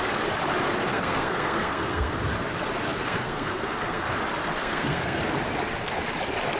Kariba Lake, Sinazongwe, Zambia - windy morning at Kariba...
...in the middle of the night I had already heard the rigs go home and the winds picking up… a night/ day of bad business for the kapenta rigs…
however, this recording became something like our signature sound during the Zongwe FM broadcasts of women across the lake…